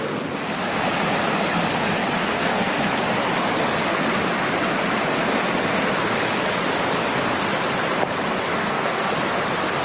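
Small mountain creek running full with spring runoff, rushing and splashing over rocks in little cascades: a steady rush that swells louder about half a second in.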